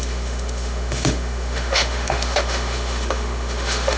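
Hands handling the contents of a trading-card box, making a few light clicks and taps, the sharpest about a second in, over a steady low hum.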